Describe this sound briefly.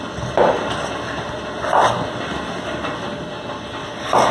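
Kitchen knife cutting through a raw potato and striking a wooden cutting board.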